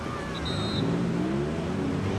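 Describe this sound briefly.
Demolition-derby minivan engines revving, their pitch rising and falling repeatedly as the vans accelerate and back off; more than one engine is heard at once.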